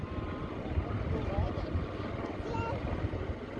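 Wind buffeting the microphone and low road rumble while riding in an open-sided cart, steady throughout with a few brief voice sounds over it.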